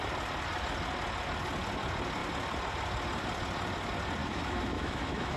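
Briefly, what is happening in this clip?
Distant jet airliner engine noise.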